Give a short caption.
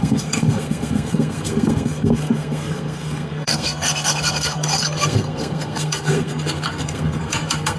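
Scraping rotted surround and old glue off a speaker frame with a steel ruler.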